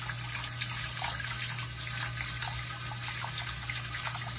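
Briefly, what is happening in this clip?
Steady rushing of running water, with scattered small clicks through it.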